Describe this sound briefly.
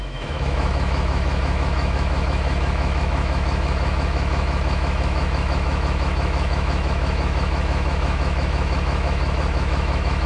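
A heavy engine running steadily at one constant speed.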